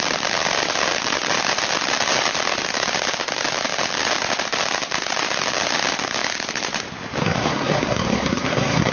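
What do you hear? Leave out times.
BA519 Hot Roll Fountain, a ground fountain firework, spraying sparks with a continuous hiss and dense crackling.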